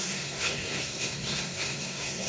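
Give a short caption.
Green peas sizzling in hot oil and ghee in a stainless steel pressure pan, with a steady hiss, while a wooden spatula stirs and scrapes through them.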